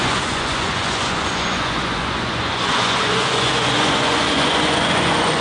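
Steady street traffic noise, the rush of passing vehicles, growing a little louder about three seconds in, with a faint high whine in its later part.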